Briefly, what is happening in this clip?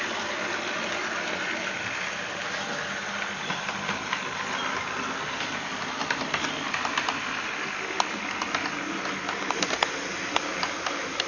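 Model railway train, a Great Western B set, pulling away and running along the track.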